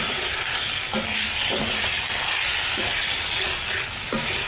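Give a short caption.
Sausage frying in a cast iron pan over a camp stove.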